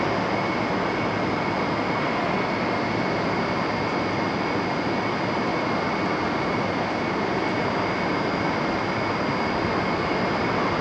Joys Entry, Belfast, UK - The Entries
Recording of a nearby generator producing a constant electrical hum, birds flying above, and voices resonating within the alleyway.
27 March 2021, ~17:00